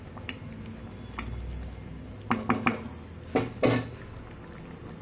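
Steel ladle stirring thick chayote masala curry in a pan, clinking against the pan about six times at uneven intervals, loudest around three and a half seconds in.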